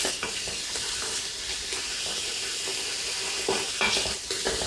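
Garlic and sliced mushrooms sizzling in oil in a metal pot, stirred with a wooden spatula. The spatula scrapes and knocks against the pot bottom in short clusters, near the start and again about three quarters of the way through.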